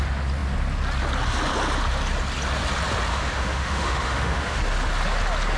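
Wind buffeting the microphone in gusts over the wash of waves.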